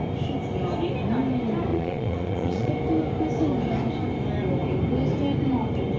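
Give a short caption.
Inside a moving Lahore Orange Line metro carriage: a steady running rumble with a high electric whine that falls slowly in pitch, under children's squeals and voices.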